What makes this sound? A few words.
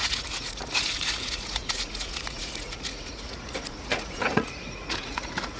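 aluminium foil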